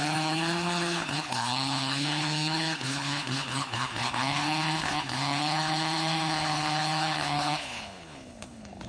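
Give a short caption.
Husqvarna 281XP two-stroke chainsaw at full throttle, cutting into a red eucalyptus trunk.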